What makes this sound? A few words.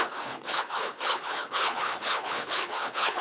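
handsaw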